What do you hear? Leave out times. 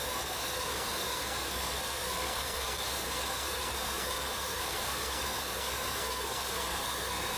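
Loud, steady wall of harsh, distorted noise with a high whine through it, part of a noise-style album track.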